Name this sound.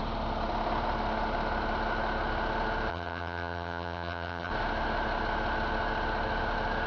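diesel engine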